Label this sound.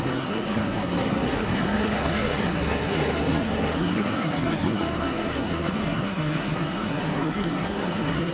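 tram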